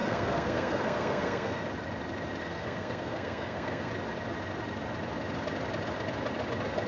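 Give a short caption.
English Electric 12-cylinder diesel of a Class 37 locomotive running at a standstill, its turbocharger giving the loud, high-pitched whistle these engines are known for.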